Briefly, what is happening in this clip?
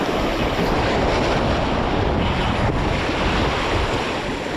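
Steady wind buffeting the microphone over surf washing against the jetty rocks.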